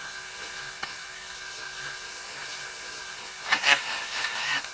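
Steady hiss with a faint steady high tone, a single click about a second in, and a short burst of crackling handling noise near the end as the camera is shifted against the tree and leaves.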